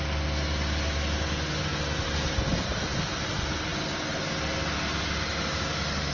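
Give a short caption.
Diesel engine of an asphalt paving machine running steadily at a low hum.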